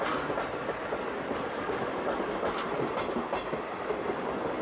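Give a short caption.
Steam-hauled passenger train passing close by: a hissing rush as the steam locomotive goes past.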